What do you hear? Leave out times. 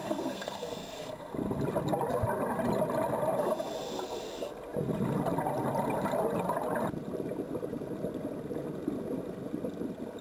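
Scuba diver breathing through a regulator: a short hiss on each inhale.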